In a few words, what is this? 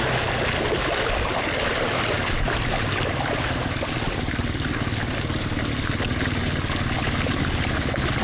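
motorcycle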